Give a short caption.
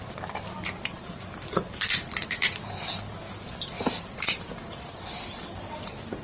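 Cooked crab shell cracking and crunching as curry-coated crab legs are broken apart and bitten.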